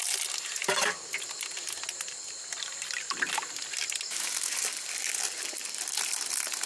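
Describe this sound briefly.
Continuous crinkling and crackling with many scattered sharp clicks, louder in spells.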